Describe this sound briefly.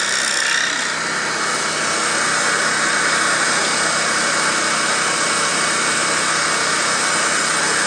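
Pégas scroll saw running steadily, its fine blade sawing through a small wooden piece as it is turned and fed by hand.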